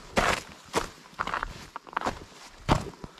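Footsteps of a hiker walking on a rocky trail patched with snow and ice, about two uneven steps a second.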